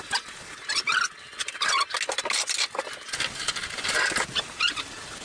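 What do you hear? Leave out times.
Irregular clicks, knocks and short squeaky rubbing sounds of hands working around a bandsaw and rough old barn-wood beams.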